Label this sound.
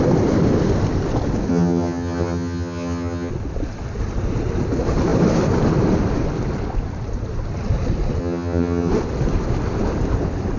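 wind and waves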